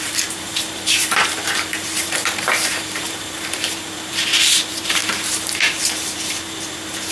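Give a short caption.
Sheets of thin pre-cut card and a magazine handled by hand: intermittent soft rustles, slides and light taps of paper. A faint steady hum runs underneath.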